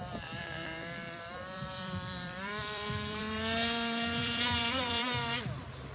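The 26cc two-stroke gas engine of a Shockwave RC speedboat running at speed. Its pitch climbs about two and a half seconds in, holds high, and drops off near the end.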